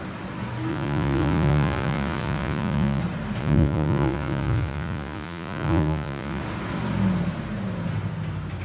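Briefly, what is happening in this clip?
Audi RS Q8's twin-turbo 4.0-litre V8 revved repeatedly, breathing through downpipes with the petrol particulate filters removed. Its pitch climbs and falls with each blip.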